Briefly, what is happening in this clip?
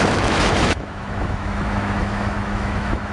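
Rushing noise of riding in a moving vehicle, with wind buffeting the microphone.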